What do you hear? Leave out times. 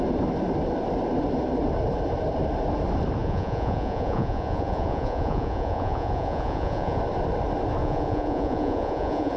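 Passenger train running along the line, heard from inside a compartment coach: a steady rumble of wheels on rails.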